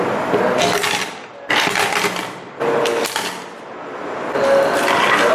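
Ice cubes dropped into a plastic tumbler onto muddled strawberries, clattering in three quick bursts about a second apart.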